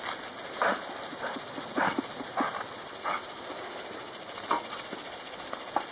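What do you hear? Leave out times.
Hissing spray of a garden-hose sprinkler's water jet, with a dog snapping and biting at the stream and making short mouth and breath sounds.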